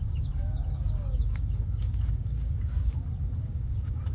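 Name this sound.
birds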